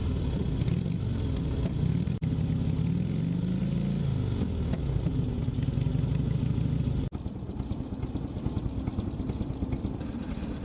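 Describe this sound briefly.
1948 Indian Chief's V-twin motorcycle engine running and being revved, its pitch rising and falling repeatedly, with a few abrupt jumps in the sound where clips are cut together.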